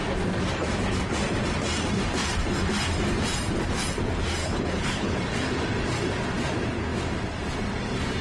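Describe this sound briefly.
Freight train of coal hopper cars rolling past close by: a steady rumble of steel wheels with a run of clicks as they pass over the rail.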